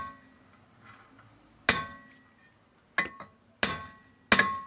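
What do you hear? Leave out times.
Hammer blows on a Kia Sorento rear brake disc that is rusted onto the hub, struck between the wheel studs to break the rust seal.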